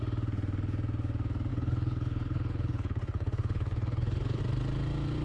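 Kawasaki KLR 650's single-cylinder four-stroke engine running steadily as the motorcycle rides along the road, its pitch dipping briefly near the end.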